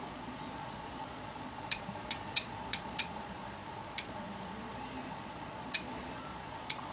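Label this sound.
test probe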